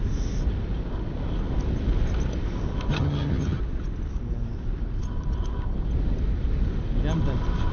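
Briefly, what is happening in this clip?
Wind rushing over the microphone on a paraglider in flight: a steady low rumble with no let-up.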